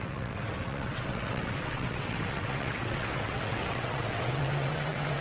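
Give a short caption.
Off-road trial buggy's engine running and growing louder as it approaches.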